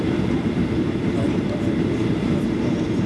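Steady cabin noise inside a Boeing 737-800 on approach: a loud, even rumble of its CFM56 turbofan engines and the airflow over the wing with its flaps extended, heard from a window seat over the wing.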